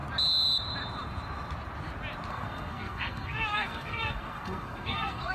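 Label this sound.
whistle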